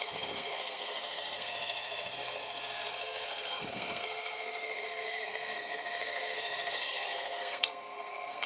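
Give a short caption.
Electric sander working a wooden surface.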